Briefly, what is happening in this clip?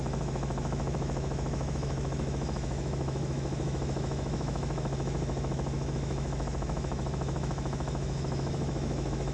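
Helicopter in flight: steady rotor and engine noise with a strong low hum and a fast, even chopping that doesn't let up.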